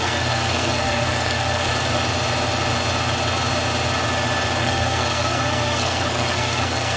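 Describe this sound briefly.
Film projector running: a steady motor hum with hiss and faint constant tones, unchanging throughout.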